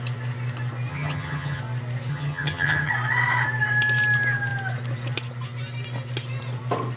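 A rooster crows once, about two seconds in, ending in a long drawn-out note, over a steady low hum.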